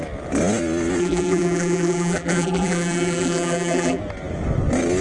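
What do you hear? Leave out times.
Dirt bike engine revving hard and easing off over and over as the rider works the throttle.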